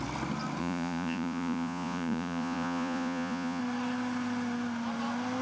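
WWII jeep's four-cylinder side-valve engine running hard at high revs under heavy load while climbing a steep dirt bank. The engine note rises a little in the first couple of seconds, then holds steady.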